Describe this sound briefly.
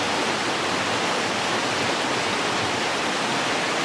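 River water rushing over rocks in shallow rapids: a steady, even rush of water.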